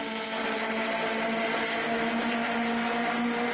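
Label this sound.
race car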